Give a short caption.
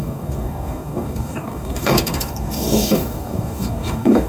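Landing net knocking against the side of an aluminium boat as a fish is netted.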